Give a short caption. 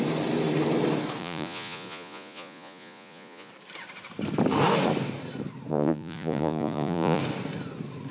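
Engine of a small tube-frame buggy revving in repeated short blips as it drives slowly, each rev rising and falling in pitch.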